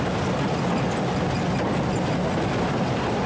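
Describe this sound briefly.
Crushers and conveyors of an ore-processing plant running together: a loud, steady mechanical rattle and rumble that holds even throughout.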